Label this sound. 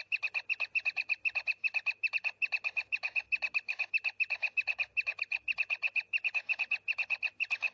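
kingfisher chick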